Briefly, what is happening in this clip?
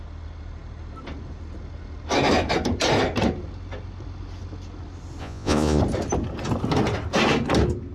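An engine idling as a steady low hum.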